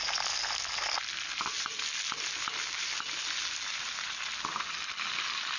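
Fresh curry leaves sizzling in hot coconut oil with fried shallots and dried red chillies in a wok, being stirred, with a steady hiss and a scatter of sharp pops and crackles as the wet leaves hit the oil.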